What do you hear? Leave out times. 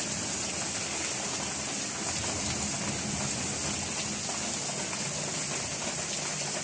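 Heavy rain pouring down in a steady, unbroken hiss.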